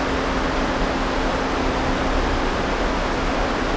Sound effects > Other mechanisms, engines, machines
250712 01h02 Esperaza Church bell - MKE600
Subject : Esperaza chuch bell recorded from the bin area. A high quality snippet from a longer recording. Sennheiser MKE600 with stock windcover P48, no filter. Weather : Clear sky, little wind. Processing : Trimmed in Audacity.
11260, 2025, Aude, bell, chuch, church-bell, Esperaza, FR-AV2, Hypercardioid, Juillet, July, MKE-600, MKE600, ring, Sennheiser, Shotgun-mic, Shotgun-microphone, Single-mic-mono, Tascam